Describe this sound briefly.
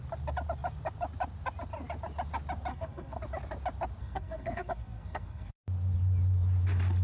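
Chickens clucking.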